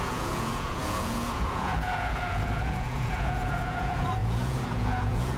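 Cars drifting, heard from inside a car's cabin: tyres squealing in long, wavering tones over engines running under throttle, loud and unbroken throughout.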